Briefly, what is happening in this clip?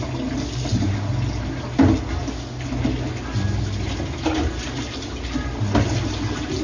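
Running water from a tap under a low on-off hum.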